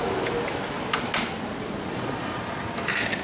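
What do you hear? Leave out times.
Soft clicks and knocks of a wooden door being pushed shut and its latch worked.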